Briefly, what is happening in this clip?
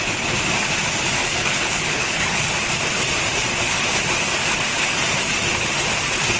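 White water rushing and splashing over rocks in a small cascade: a steady, unbroken rush.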